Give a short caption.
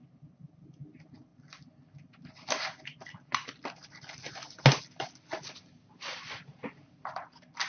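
Trading-card box packaging torn open and crinkled by hand: irregular bursts of tearing and rustling.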